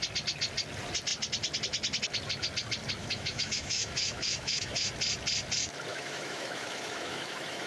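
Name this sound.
bulbul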